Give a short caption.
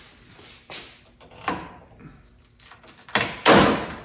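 A few light knocks.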